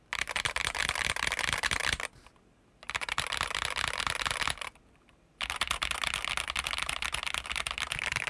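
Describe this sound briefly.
Fast typing on a modified LK67 mechanical keyboard with Akko CS Vintage White switches and SA-profile PBT keycaps, a dense clatter of keystrokes.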